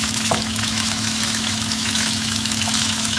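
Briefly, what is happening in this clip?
Shrimp sizzling in hot grapeseed oil in a nonstick frying pan, with a wooden spatula scraping and tapping the pan now and then as they are stirred. A low steady hum runs underneath.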